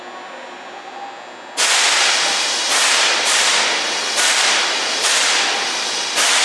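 Nagoya Municipal Subway 2000 series train venting compressed air in six sharp hisses, each starting suddenly and fading over about a second, as its air-operated equipment is worked during the pre-service inspection.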